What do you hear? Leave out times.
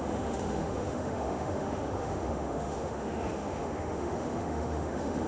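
Steady low background noise with no clear source.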